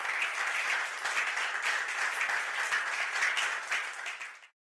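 Audience applauding steadily after a lecture, many hands clapping at once, cut off abruptly near the end.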